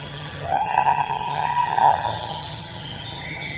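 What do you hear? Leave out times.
Bird calls: long drawn-out calls.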